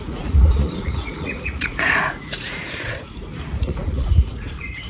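A person biting into and chewing ripe watermelon: wet, crisp crunching with a few sharp clicks, and faint bird chirps behind.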